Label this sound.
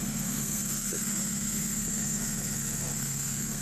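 car engine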